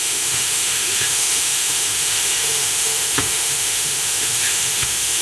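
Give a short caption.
Chopped tomatoes, onion, capsicum and carrot sizzling steadily as they fry in a little oil in a frying pan, stirred with a nylon slotted spatula. A few short knocks of the spatula against the pan.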